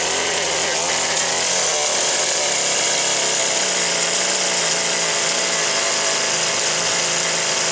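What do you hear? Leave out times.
Small O&R 1 hp two-stroke engine of a 1958 Little Wonder hedge trimmer running steadily at high speed.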